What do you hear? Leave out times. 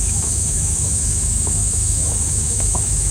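Outdoor ambience: a steady high-pitched hiss over a low rumble, with faint scattered clicks and small chirps.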